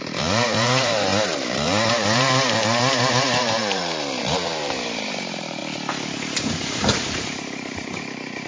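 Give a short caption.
Stihl MS 382 two-stroke chainsaw cutting a mahogany trunk at full throttle, its engine pitch dipping and recovering again and again as the chain loads up in the cut.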